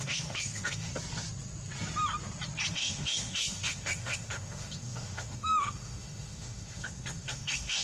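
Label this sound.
monkey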